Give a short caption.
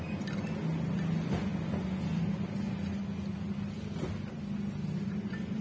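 A steady low drone, with a few faint clicks as wire-harness connectors are handled and pushed onto a photocopier's power-supply board.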